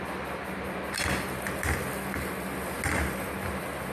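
Several short clicks and light knocks as a rolled paratha is laid on an iron tawa and shifted by hand, the loudest about a second in and again about three seconds in, over a steady low hum.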